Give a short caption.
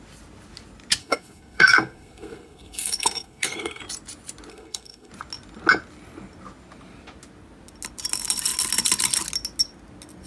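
Small metal baitcasting-reel parts clinking against steel parts cups and glass as they are handled, with scattered sharp clicks.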